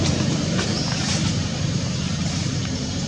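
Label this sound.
vehicle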